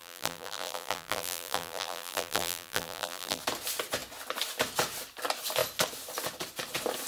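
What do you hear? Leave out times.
Paper and cardboard of a cylindrical firework shell casing being packed by hand: dense crinkling and crackling of paper with many sharp clicks and light knocks as the contents are pressed down with a tamping tool.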